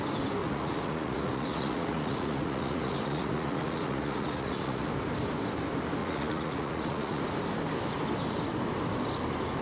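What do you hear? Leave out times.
Steady distant city traffic hum heard from high above the rooftops.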